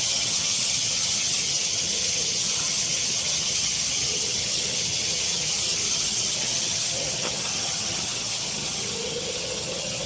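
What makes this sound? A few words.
hiss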